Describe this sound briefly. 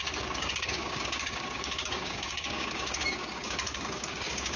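Swaraj tractor's diesel engine running while the tractor drives, heard close from the driver's seat as a loud, rapid, even clatter of firing pulses.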